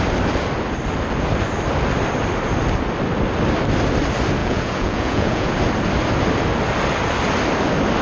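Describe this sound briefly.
Wind buffeting the microphone of a helmet-mounted camera on a moving bicycle: a loud, steady rushing noise.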